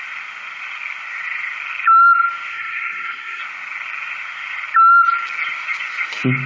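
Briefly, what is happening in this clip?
Recording of a Eurasian scops owl played through a speaker.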